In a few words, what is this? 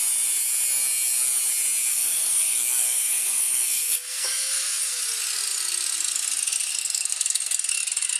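angle grinder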